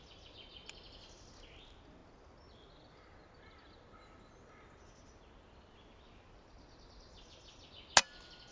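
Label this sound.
air rifle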